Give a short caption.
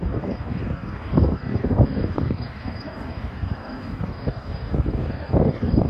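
Steady outdoor rushing noise with irregular low thumps and rumbles.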